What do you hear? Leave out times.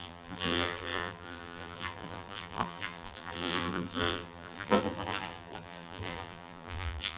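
Close-miked eating sounds: wet chewing, biting and lip smacking on soft braised meat, with short sticky crackles as the meat is torn apart by gloved hands.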